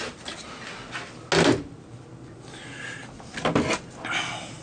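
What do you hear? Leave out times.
Carpentry and installation sounds: knocks and handling of wood.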